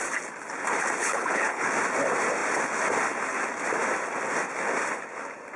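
Irregular crackling and scraping as a long pole is worked down into the ice hole, grinding through ice and slush.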